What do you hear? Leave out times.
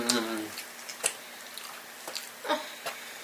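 Mukbang eating sounds.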